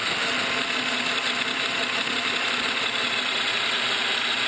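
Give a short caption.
Brushless electric motor and geared four-wheel-drive drivetrain of an Axial Wraith 1/10 scale RC rock crawler, picked up by a camera mounted on the car.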